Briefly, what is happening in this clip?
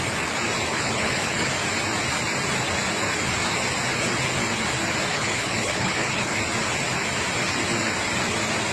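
Steady rushing of water flowing from a mountain spring over rock, an even hiss with no change in level.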